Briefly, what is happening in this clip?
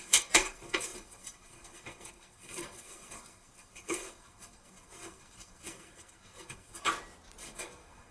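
Irregular small metal clicks and taps of screws and sheet-metal parts being handled and tightened on a Suburban RV furnace's burner assembly.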